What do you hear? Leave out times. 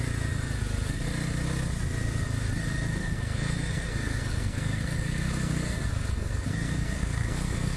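Dirt bike engine running hard on a trail, its revs rising and falling with the throttle.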